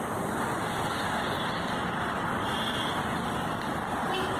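Steady city road traffic noise, with a vehicle horn starting to sound near the end.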